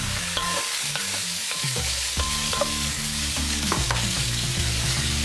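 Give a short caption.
Ground venison, venison sausage and bacon searing in hot fat in an enameled cast-iron Dutch oven: a steady sizzle with a few sharp clicks and pops.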